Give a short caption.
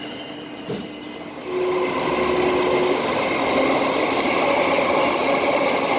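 Singapore MRT train heard from inside the carriage.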